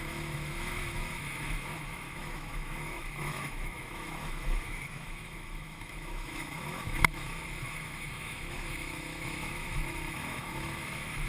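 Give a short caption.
Honda CRF450X dirt bike's single-cylinder four-stroke engine running under riding load, with wind on the microphone.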